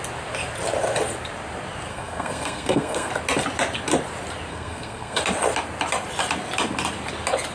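Metal spoons clicking and scraping against plates as several people eat noodles: irregular short clicks, thickest in the second half.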